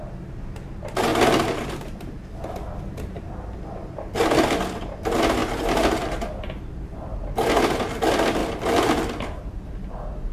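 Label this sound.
sewing machine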